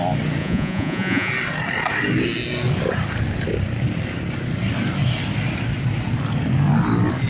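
Several off-road enduro motorcycles riding past on a dirt track, engines running under throttle, growing louder near the end as another bike approaches.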